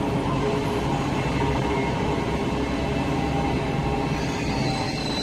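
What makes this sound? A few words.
train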